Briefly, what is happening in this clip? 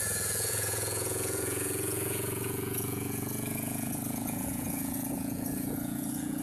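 Quad (ATV) engine running under thumb throttle.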